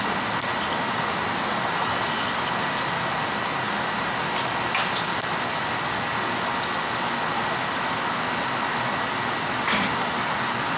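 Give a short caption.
Outdoor background with an insect chirping in a fast, high-pitched, even pulse, and a few sharp clicks scattered through.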